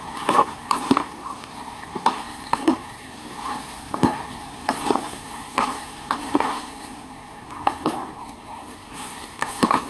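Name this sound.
spoon stirring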